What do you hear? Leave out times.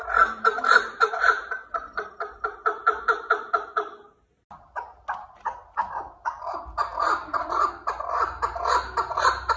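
Caged chukar partridges calling: long runs of rapid, repeated chuck notes that build in loudness, in three bouts broken by short pauses.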